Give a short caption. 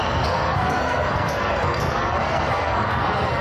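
Basketball being played in a gym: a ball bouncing and short, high sneaker squeaks on the court over a steady background hubbub.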